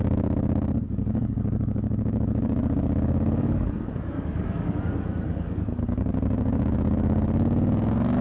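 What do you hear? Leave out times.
Triumph Scrambler 1200 XC's 1200 cc parallel-twin engine running under way.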